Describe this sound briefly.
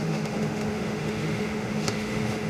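Corn-harvest machinery running at a steady drone with a constant engine hum, and a scattering of faint light ticks and rattles over it.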